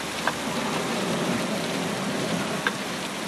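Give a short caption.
Rain falling onto standing water in a steady hiss.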